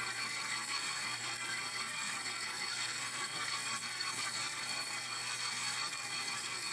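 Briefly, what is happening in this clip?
Metal lathe cutting a large steel clutch hub with a single-point tool: a steady, high, ringing metallic whine with a fast flutter.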